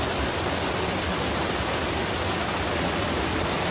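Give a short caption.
Small rocky stream rushing and cascading over stones.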